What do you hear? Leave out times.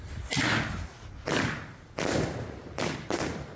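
A 'Pigs In A Blanket' 36-shot consumer firework cake firing its shots in a steady volley.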